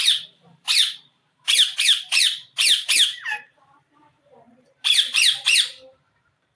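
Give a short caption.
A parakeet squawking loudly and harshly in quick runs of short calls.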